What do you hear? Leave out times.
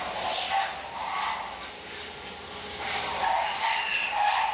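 Belt-driven metal lathe running while a hand tool scrapes against a spinning stainless steel plate, a continuous rasping with irregular knocks and clatter.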